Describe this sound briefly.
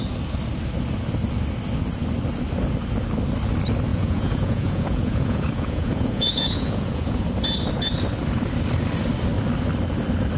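Motorcycle riding through city traffic: its engine running steadily under a low rumble of road and wind noise. Short horn toots cut through a few times.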